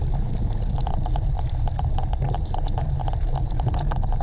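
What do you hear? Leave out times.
Steady wind rumble on a moving camera's microphone, with rolling noise and many small rattles and clicks from riding over the course.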